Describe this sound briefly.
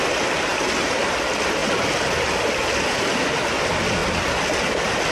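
Flowing river water babbling over shallows, a steady, even rushing wash with no pauses or single events.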